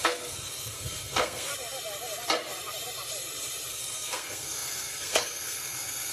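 Six sharp knocks, roughly a second apart, over a steady loud hiss, typical of hammering on steel during heavy-machinery repair.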